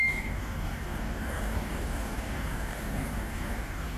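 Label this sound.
bus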